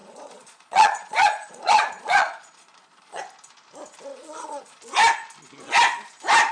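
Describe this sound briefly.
A toy fox terrier barking sharply at a Hexbug Nano vibrating robot toy: about a dozen short, high-pitched barks in irregular clusters, with quieter, lower sounds between them.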